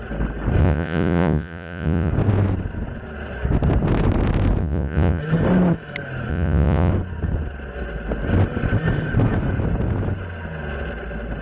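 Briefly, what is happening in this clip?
Stihl FS 460 clearing saw's two-stroke engine revving up and dropping back again and again as its saw blade cuts through saplings and undergrowth, with sharp knocks as the blade strikes stems and branches.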